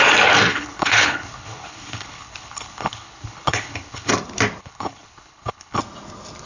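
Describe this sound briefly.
K'nex plastic pieces being handled and snapped together.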